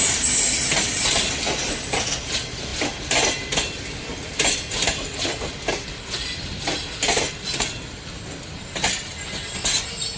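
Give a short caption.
Pakistan Railways passenger coaches rolling past, their wheels clacking in a quick, uneven run over rail joints above a steady rumble, with some wheel squeal as the train slows to stop at the station.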